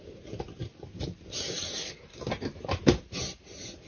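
Handling noise: irregular rubbing and scraping with a few sharp clicks and a brief hiss near the middle.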